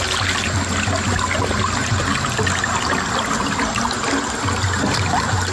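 Shallow river water trickling and flowing steadily.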